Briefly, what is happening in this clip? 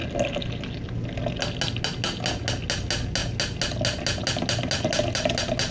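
Blended berry juice trickling through a fine mesh strainer into a glass pitcher.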